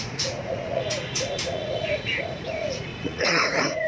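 Doves cooing over and over in low, repeated phrases, with a short loud burst about three and a half seconds in and a brief whistled bird note near the end.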